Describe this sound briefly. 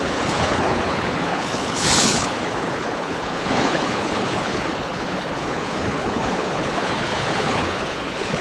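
Steady wash of sea water and wind buffeting a camera held just above the sea surface.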